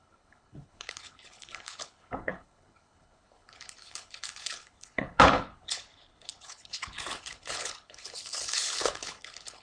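Foil trading-card pack wrappers crinkling and tearing in several bursts, with the longest and loudest crinkling near the end. Two knocks on the table, the louder one about five seconds in.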